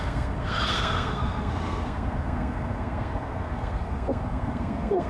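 Yorkshire terrier with its nose in a rat hole, snuffling at it, with three brief falling whines or squeaks, the loudest near the end, over a steady low outdoor rumble.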